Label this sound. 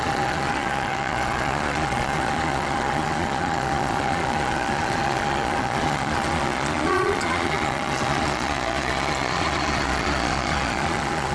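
diesel locomotive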